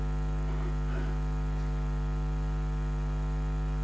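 Steady, loud electrical mains hum with many overtones from the audio system, unchanging throughout.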